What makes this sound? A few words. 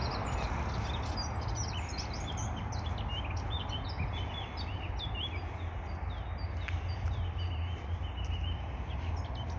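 bird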